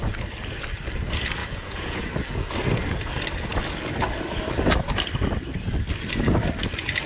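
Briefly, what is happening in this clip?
Riding a Transition TR11 downhill mountain bike fast down dry dirt singletrack: continuous wind rush on the microphone and the rumble of knobby tyres over the dirt, broken by frequent short rattles and knocks from the bike over bumps.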